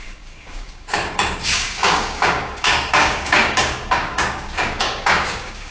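Repeated sharp knocks on steel, about three a second and uneven, starting about a second in, with a short ringing after each.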